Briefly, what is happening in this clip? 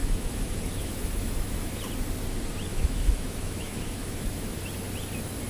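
Young chicks peeping.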